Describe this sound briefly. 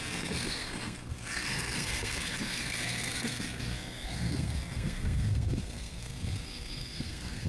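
Small electric motor and gears of a radio-controlled scale rock crawler, whining faintly and steadily as it crawls over rocks, with a few light knocks.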